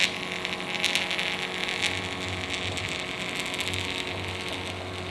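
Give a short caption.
Ozer wireless thermal stencil printer printing, its motor whirring steadily as it feeds the transfer paper through.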